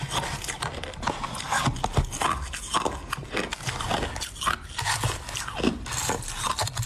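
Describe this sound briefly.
Close-miked crunching of shaved ice being bitten and chewed, a rapid run of crisp icy crunches.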